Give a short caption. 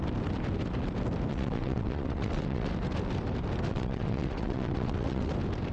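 Steady rush of wind buffeting the microphone as air streams past a moving express train, with the train's running noise beneath it.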